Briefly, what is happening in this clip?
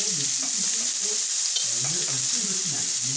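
Tomato and pepper slices sizzling on an electric plancha griddle, a steady frying hiss, while metal tongs turn them with a few light clicks on the plate. Low voices murmur underneath.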